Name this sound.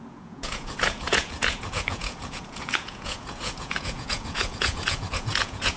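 grinding, scissors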